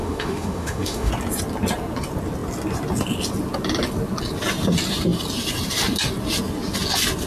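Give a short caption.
Eating mouth sounds on a close microphone: scattered short smacks and clicks from chewing and licking fingers, over a faint steady background hum. A few of the smacks are louder than the rest.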